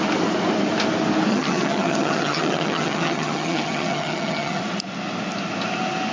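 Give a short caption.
Translohr rubber-tyred tram passing close by.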